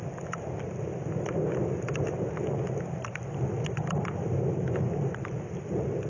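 Desert rainstorm: rain falling, with many scattered sharp ticks of close raindrops, over a low, continuous rumble of distant thunder.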